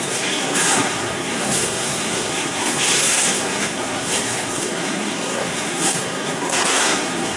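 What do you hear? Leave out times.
A butcher's hand knife cutting and pulling a hanging carcass apart.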